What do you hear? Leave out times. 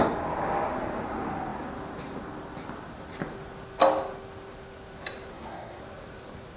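A few scattered knocks and clunks of metal equipment being handled on a concrete floor.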